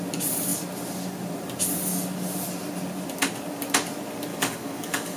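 Stylus scratching across the surface of a drawing tablet in a few short strokes, then four sharp clicks in the second half, over a steady low hum.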